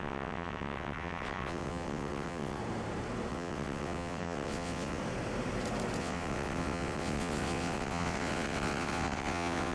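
A car driving slowly toward the microphone on a street, its engine and tyres growing steadily louder until it passes close by near the end. Several short runs of quick, sharp clicks sound over it.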